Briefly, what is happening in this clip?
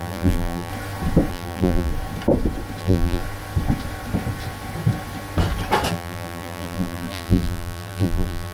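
Gauge O model locomotive tender being backed slowly onto a van: irregular small metallic clicks and knocks of wheels, couplings and buffers over a steady low electrical hum.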